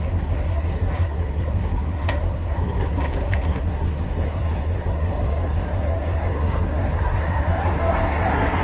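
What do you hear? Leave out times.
Honda CBF motorcycle engine running steadily at low revs.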